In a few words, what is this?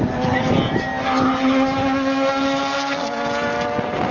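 race car engine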